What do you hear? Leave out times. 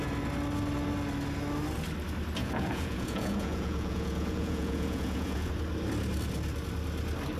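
Hitachi excavator's diesel engine running steadily under working load, heard from inside the operator's cab as the bucket digs and moves wet mud.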